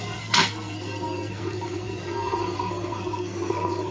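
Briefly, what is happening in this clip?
Steady diesel engine drone of a JCB 3DX backhoe loader working, as its front loader bucket tips a load of soil into a tractor trolley.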